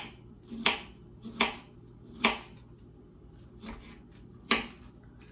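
Knife slicing a peeled kiwi on a wooden cutting board, each cut ending in a sharp tap of the blade on the board: six taps, mostly a little under a second apart.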